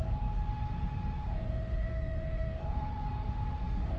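Railway level-crossing warning alarm sounding a two-tone hi-lo signal, each tone held about a second and a quarter before it switches. Beneath it is the low rumble of a KAI CC 206 diesel-electric locomotive moving slowly.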